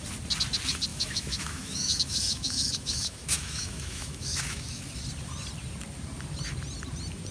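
Outdoor birds and insects chirping: short high chirps in quick rhythmic runs, and a cluster of falling chirps near the middle, over a steady low rumble. A single sharp click about three and a half seconds in.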